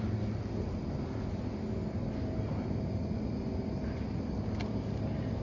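Steady low hum of supermarket background noise beside refrigerated produce cases, with a couple of faint clicks near the end.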